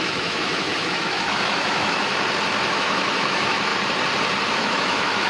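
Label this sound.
diesel engine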